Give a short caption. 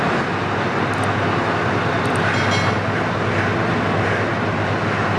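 A steady, loud heavy-vehicle engine sound with a constant low hum, the kind of truck engine noise laid over a toy dump truck driving through mud.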